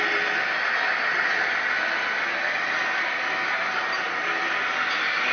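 Model trains running on a layout's track, a steady rolling clatter, mixed with the talk of a crowd of visitors.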